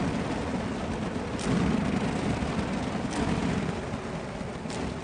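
Burning fire poi whirling close by: a loud, rumbling whoosh of flame through the air that swells about a second in and eases toward the end. A few sharp faint clicks come about every two seconds.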